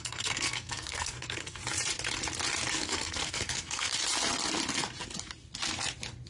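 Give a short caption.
Trading cards and a plastic sleeve being handled, with soft rustles and light clicks.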